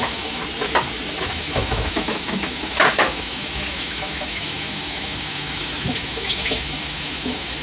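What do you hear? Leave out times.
Kitchen faucet running into the sink with a steady hiss while dishes are washed by hand.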